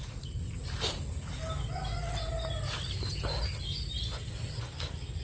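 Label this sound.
rooster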